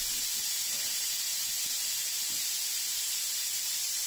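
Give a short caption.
Air hissing steadily out of an inflatable stand-up paddle board's valve while a hand works the valve.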